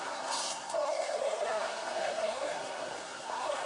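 Indistinct voices carrying across a tiled indoor swimming hall, with a short hiss about half a second in.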